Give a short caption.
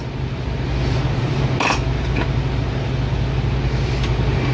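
Light metal clinks and taps of automatic-transmission valve-body parts and the steel separator plate being handled on the bench.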